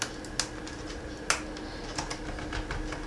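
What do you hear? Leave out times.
Irregular plastic clicks and snaps as a replacement laptop keyboard is pressed down and seated into its palmrest.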